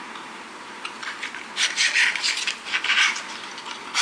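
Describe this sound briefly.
Small cardboard box of an Apple USB-C power adapter being opened by hand.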